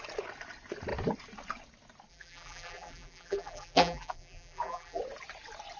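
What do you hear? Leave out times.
Water from a garden tap splashing and trickling as plates are washed and rinsed by hand, with small clinks of dishes against each other.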